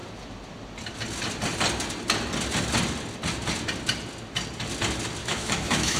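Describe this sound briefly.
Hand rammer packing molding sand into a flask: a quick run of dull thuds with gritty crunching.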